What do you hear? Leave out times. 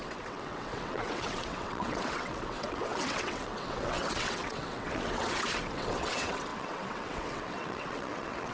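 Shallow stony river flowing, a steady rush of water over the riffles.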